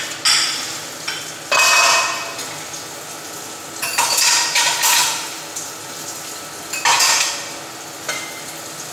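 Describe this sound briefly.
Washing up in a stainless steel sink: a ceramic bowl, utensils and a pan clattering and clinking against the steel over tap water running steadily.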